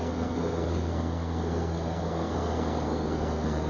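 Light single-engine airplane's piston engine and propeller running steadily in flight, a constant low drone heard from inside the cabin.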